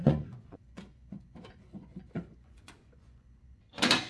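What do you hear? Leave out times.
Hand tools working on bolts under a car.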